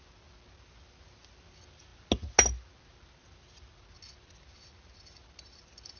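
Two sharp metallic clacks about a third of a second apart as a steel adjustable wrench comes off the carburetor and is set down. Then faint small ticks as fingers turn the brass main jet out of the aluminium Mikuni carburetor body.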